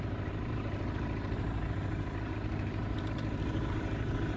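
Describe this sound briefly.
Outboard motor on a small aluminium tinny running at trolling speed.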